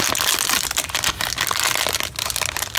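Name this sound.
plastic wrapper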